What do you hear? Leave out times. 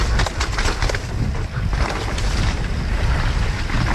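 Wind buffeting the microphone as a mountain bike descends a trail at speed, a steady low rumble.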